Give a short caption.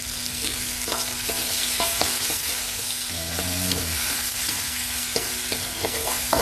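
Chopped tomatoes, chillies and shallots sizzling in hot oil in a metal wok while a metal spatula stirs them.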